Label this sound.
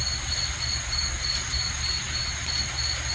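cricket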